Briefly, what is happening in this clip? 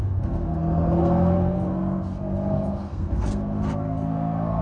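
Turbocharged 2.5-litre flat-four boxer engine of a tuned Subaru WRX STI accelerating hard, pulling up in three surges with short breaks between them as it shifts gears.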